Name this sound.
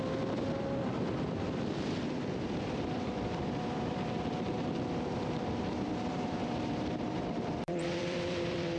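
motorcycle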